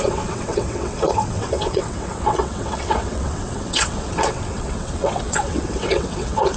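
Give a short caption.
A person quietly biting and chewing a juicy birria taco, with scattered short wet mouth clicks and smacks.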